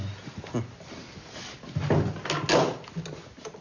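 Flight case with metal corners being carried and set down on a wooden table, giving a few knocks and thuds, with low voices murmuring.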